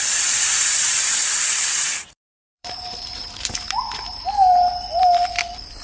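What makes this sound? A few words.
hiss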